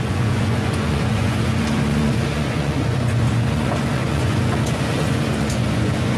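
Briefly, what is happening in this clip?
Inside a moving bus: the engine's steady drone, with tyres hissing on the rain-soaked road.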